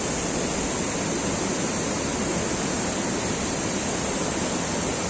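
Steady rush of flowing river and irrigation-channel water, an even hiss with no breaks.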